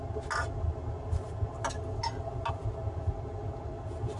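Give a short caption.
Scattered clicks, knocks and light clatter of hand tools and a laptop's bottom cover being handled and set down on a rubber work mat, over a steady low hum.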